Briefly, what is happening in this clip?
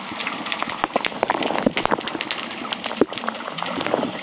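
Underwater sound through a snorkeler's waterproof camera: irregular crackling clicks and bubbling.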